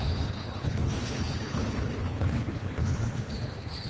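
Basketball being dribbled on an indoor court, with players' sneakers squeaking briefly a few times as they run.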